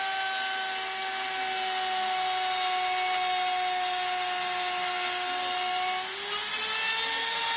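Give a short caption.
Makita compact trim router running at a steady high whine while its small bit trims the edge of a particleboard panel along a guide.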